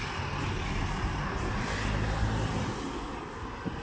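Road traffic: a motor vehicle's engine passing close by, swelling to its loudest about two seconds in and then easing off.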